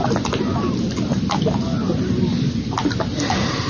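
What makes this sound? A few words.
breathing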